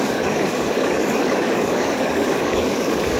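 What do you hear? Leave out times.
Steady rush of creek water flowing over rocks.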